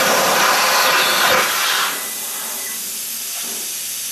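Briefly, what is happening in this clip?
Hypertherm Powermax 30 XP plasma cutter on a CNC table cutting sheet metal.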